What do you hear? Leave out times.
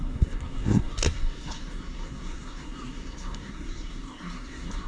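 Handling noise as a chest-mounted camera is shifted.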